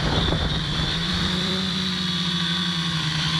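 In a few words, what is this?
quadcopter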